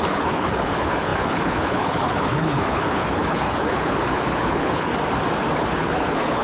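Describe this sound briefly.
Steady rush of a shallow creek's flowing water.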